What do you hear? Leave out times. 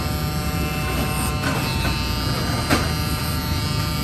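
Electric hair clippers buzzing steadily, with a few brief faint clicks.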